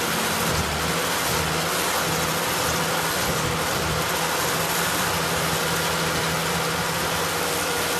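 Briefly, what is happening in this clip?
Tracked stump grinder running steadily under load, its engine droning while the cutter wheel grinds a tree stump down to sawdust, with a dense grinding hiss over the engine.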